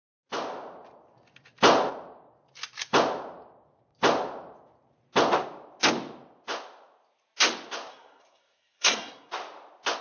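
Hungarian FEG AMD-65 short-barrelled AK rifle in 7.62x39 with a muzzle brake, firing about ten single shots at an uneven pace, half a second to a second and a half apart. Each loud crack is followed by a short echo from the range.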